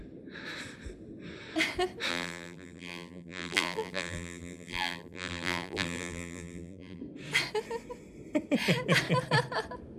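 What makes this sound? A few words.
breathing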